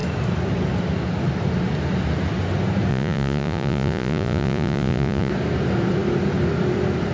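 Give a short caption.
Steady low rumble of road traffic, with an engine hum running under it and a few faint clicks.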